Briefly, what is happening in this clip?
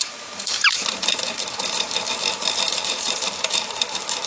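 Socket ratchet clicking in quick runs and small steel parts clinking while the camshaft bearing cap bolts of a BMW M54B30 cylinder head are undone and the caps lifted off.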